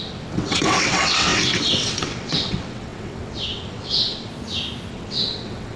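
A small bird chirping in the background: short, slightly falling chirps repeated one to two times a second. About a second in there is a sharp click, the loudest sound, followed by a second or so of rustling handling noise.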